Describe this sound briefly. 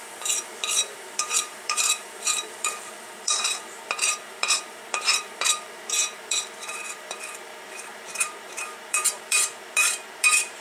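Steel spoon scraping and clinking against a stainless steel pan, knocking roasted garlic out into a mesh strainer.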